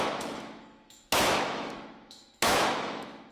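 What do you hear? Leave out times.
FK BRNO PSD pistol firing 10mm rounds through its conversion barrel in slow aimed fire.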